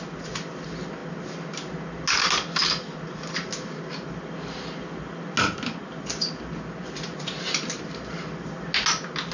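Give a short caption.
Camera gear being handled on the quick-release mounts of a YC Onion Nut Q1 system: irregular sharp clicks and knocks, about a dozen.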